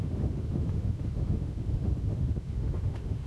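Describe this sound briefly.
A bulldozer's steel cab door unlatched and opened.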